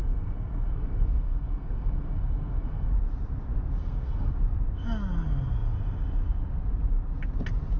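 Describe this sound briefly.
Steady low road and tyre rumble inside an electric car's cabin while driving on a highway.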